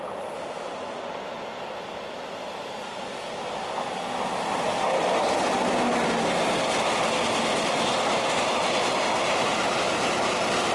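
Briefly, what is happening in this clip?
EF64 electric locomotive hauling a long train of empty steel hopper wagons: the noise grows as it approaches.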